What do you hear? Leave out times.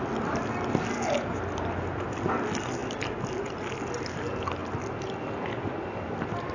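A person eating rice and curry: scattered wet clicks of chewing and of handling the food.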